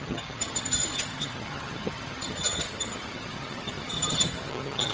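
Metal engine bolts clinking together as they are handled, in four short clusters of light clinks, over a steady low hum.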